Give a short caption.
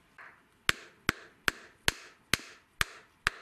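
Parts being knocked apart by hand.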